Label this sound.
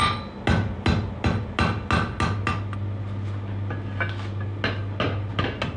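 hammer on anvil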